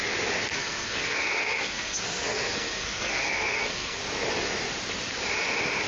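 Soft, even breathing close to the microphone, a breath about every second.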